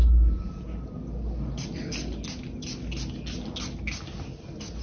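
A small perfume atomiser is spritzed once right at the start, with a low bump. From about two seconds in comes a run of short, quick hisses and ticks, about three a second.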